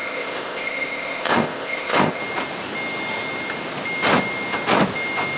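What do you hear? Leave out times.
Plastic clicks and knocks as the centre dashboard trim panel of a Chevrolet Agile is worked loose and its wiring connectors are unplugged.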